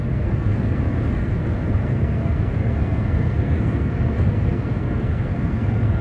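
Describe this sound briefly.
Steady low rumble inside the cabin of the Shanghai Maglev train running at high speed, with a faint steady whine above it.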